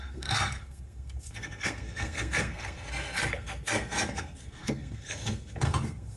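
Freshly sharpened bench chisel paring thin shavings off the end grain of a maple block: a series of short, faint scraping strokes, the first, about half a second in, the loudest. The chisel is being tested for sharpness.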